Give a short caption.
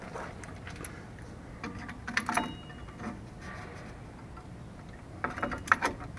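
Locking pliers working the spring hardware of a rusty rear drum brake: irregular metallic clicks, clinks and scrapes of steel on steel, with a few sharper clanks.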